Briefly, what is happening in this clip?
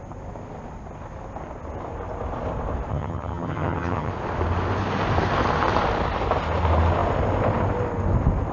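2018 Subaru WRX's turbocharged flat-four revving hard as the car drives on loose gravel, tyres churning and spraying stones.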